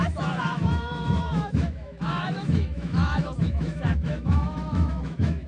Rue du Général de Gaulle, Zuydcoote, France - Carnaval de Zuycoot
Dans le cadre des festivités du Carnaval de Dunkerque
Bande (défilée) de Zuydcoot (Département du Nord)